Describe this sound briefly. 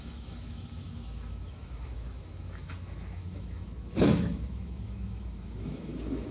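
Stainless-steel warming drawer being handled.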